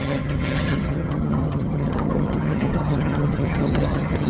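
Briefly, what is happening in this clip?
7¼-inch gauge Romulus miniature live steam locomotive moving under its own steam, with exhaust steam and the clatter of its running gear. Its valves are not yet properly set.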